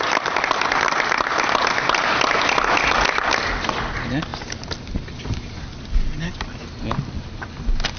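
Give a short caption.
Audience applauding.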